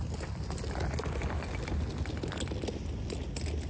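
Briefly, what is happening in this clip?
Wind buffeting the microphone in a steady low rumble, with irregular dry crackling and rustling of dry grass stalks over it.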